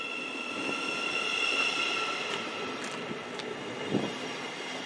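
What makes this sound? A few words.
train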